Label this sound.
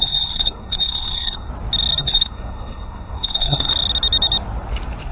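metal detector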